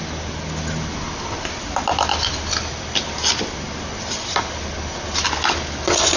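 Playing cards being handled by hand: several short clusters of crisp clicks and snaps, the loudest a little before five and a half seconds in, over a faint steady low hum.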